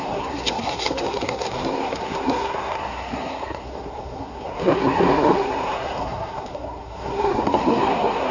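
Small waves washing up on a shell-and-pebble beach, the wash swelling about four and a half seconds in and again near the end.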